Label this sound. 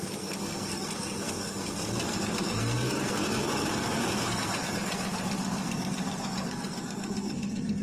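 truck engine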